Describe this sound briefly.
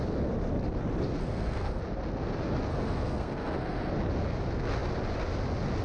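Wind rushing loudly over the camera microphone of a mountain bike riding downhill, a steady low rumble with a few light clicks and rattles from the bike and trail.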